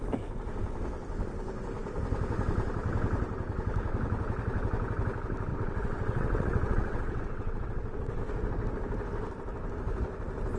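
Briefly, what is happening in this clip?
Royal Enfield single-cylinder motorcycle engine running steadily on the move, its low, rapid beat mixed with heavy wind rush over a helmet-mounted camera microphone.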